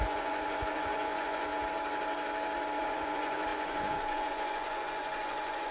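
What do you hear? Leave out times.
Small milling machine running, its motor and gear drive giving a steady whine made of several held tones, with a few faint low knocks. It is set up to mill flat the worn tool-clamping face of a lathe tool post.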